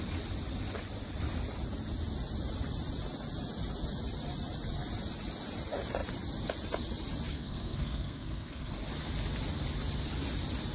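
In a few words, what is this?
cicadas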